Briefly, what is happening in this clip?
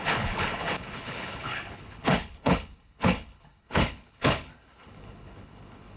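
Thin plastic vapor barrier sheeting crinkling and rustling as it is pulled out across the wall.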